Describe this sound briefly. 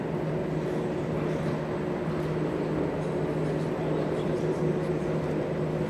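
Steady sports-hall background noise: a constant low hum under an even wash of room noise, with faint scattered clicks.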